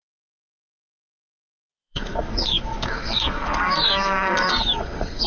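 Silence for about two seconds, then village ambience: small birds chirping over and over in short falling chirps, and a chicken giving one long call about four seconds in.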